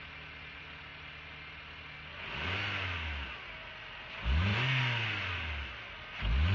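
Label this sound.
car engine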